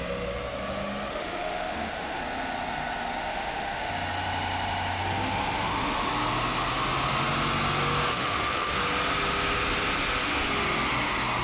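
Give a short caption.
Stock naturally aspirated 5.7-litre HEMI V8 of a Ram 1500, with stock exhaust, making a dyno pull.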